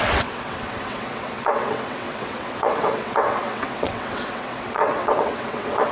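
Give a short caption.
Metal machine leveling feet clinking and knocking as they are set against the concrete floor under the base of a surface grinder: about ten sharp, irregular clinks.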